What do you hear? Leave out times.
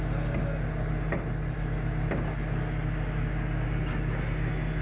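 Heavy diesel construction machinery running with a steady, loud drone.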